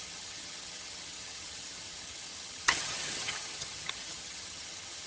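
Steady hiss with a faint low hum under it; about two and a half seconds in, one sharp knock, followed by a few softer clicks and rustles over the next second.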